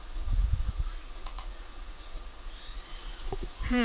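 A few computer mouse clicks, some spaced out and a couple close together near the end, with a low thump about half a second in.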